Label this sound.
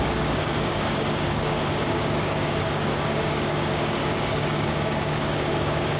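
telescope mount motor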